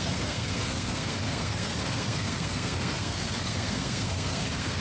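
Steady noise: an even hiss with a low rumble beneath it, unchanging throughout, with no distinct knocks, calls or voices.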